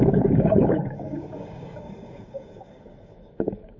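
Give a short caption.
Scuba regulator breathing underwater.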